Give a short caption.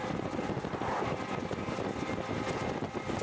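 Steady rush of road and wind noise from a vehicle pacing a freight train, mixed with the running of the Union Pacific diesel locomotives alongside.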